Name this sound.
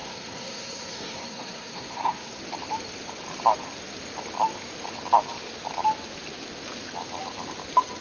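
frog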